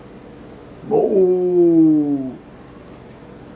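A single drawn-out wordless vocal sound in a man's pitch range. It starts a little over half a second in, lasts about one and a half seconds and slides down in pitch, over a faint steady hum.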